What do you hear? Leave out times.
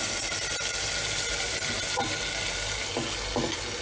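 Marinated mutton sizzling and frying as it goes into hot oil in a pressure cooker, a steady hiss throughout.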